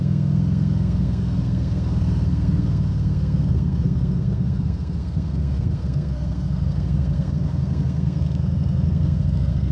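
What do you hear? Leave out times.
Harley-Davidson Road King's V-twin engine running at low speed, a steady low rumble with a few gentle rises and falls in revs.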